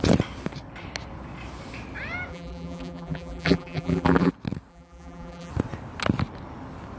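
Handling knocks and scrapes from a phone being moved about and set down on gravelly tarmac, the loudest cluster about three and a half to four and a half seconds in. A short high call sounds about two seconds in.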